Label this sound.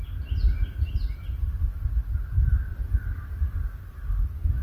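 songbird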